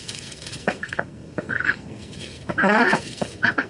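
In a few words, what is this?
duck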